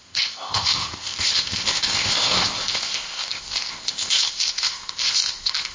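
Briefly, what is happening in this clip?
Vintage wind-up jump-rope dog toy's clockwork being wound by its key.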